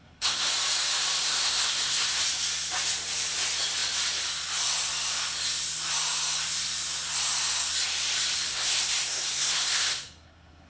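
Compressed-air blow gun blowing off a muzzle brake between coats of cold bluing: a loud, steady hiss that starts abruptly about half a second in and cuts off sharply about ten seconds later. A faint click follows.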